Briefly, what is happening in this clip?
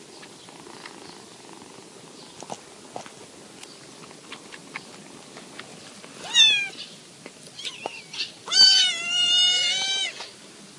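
Cat meowing over and over.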